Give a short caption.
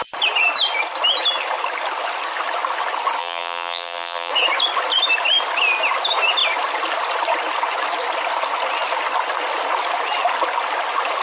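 Small songbirds chirping in four short clusters of quick, high notes, over a steady, even hiss like running water.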